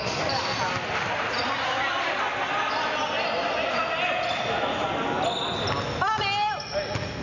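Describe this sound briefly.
Indoor basketball game sounds in a large echoing gym: players' shouts and calls mixed with a basketball bouncing on the hardwood floor.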